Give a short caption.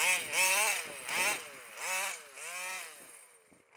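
29cc Zenoah two-stroke engine of a Losi DBXL 1/5-scale RC buggy idling.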